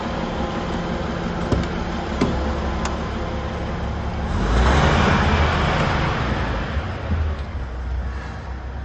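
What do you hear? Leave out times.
DAF XF truck's PACCAR MX-13 six-cylinder diesel idling at about 600 rpm, a steady low rumble.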